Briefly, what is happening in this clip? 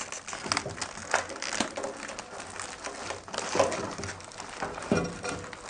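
Microwave-shrunken metallized chip bags crinkling and crackling as hands handle and shift them, in irregular small crackles.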